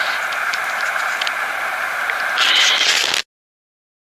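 Handling noise on a hand-held camera's microphone: a steady hiss with a few faint ticks, then a loud scraping rustle near the end that cuts off suddenly into silence.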